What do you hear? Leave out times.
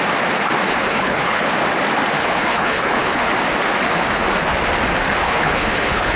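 Steady outdoor rushing noise, like a stream running.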